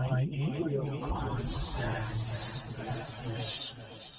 Speech > Solo speech
My echoing voice saying "I eat your kind of sadness for breakfast"
echo, speech, spoken, talk, vocal, voice